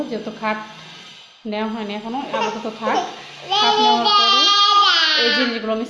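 A toddler babbling and vocalizing without words, in short phrases, then a long, loud high-pitched squeal in the second half that slides down in pitch at its end.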